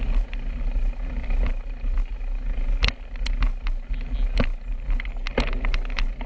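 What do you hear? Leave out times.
Steady low wind noise on the microphone of a moving bicycle.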